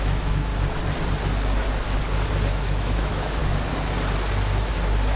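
Boat engines droning steadily underway, a constant low hum, with the wake rushing and churning behind the stern.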